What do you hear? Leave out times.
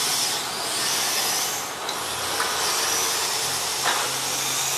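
Electric RC touring cars with 13.5T brushless motors racing on a track: a high motor whine that repeatedly rises in pitch as the cars accelerate and drops away as they brake for corners, over steady tyre hiss.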